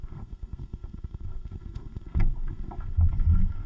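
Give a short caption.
Irregular knocks, thumps and clatter of gear and fish being handled on the deck of a small fishing boat, over a steady low rumble of wind and water.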